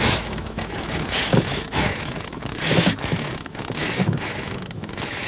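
Large conventional fishing reel cranked hard under the heavy load of a hooked fish, a mechanical rasp repeating with the turns of the handle, with a few low knocks.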